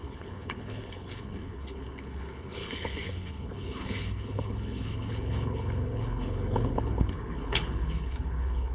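Hands rubbing and smoothing paper stickers flat onto a sheet of painted paper: a soft, dry swishing in repeated short strokes, with one sharp tap near the end.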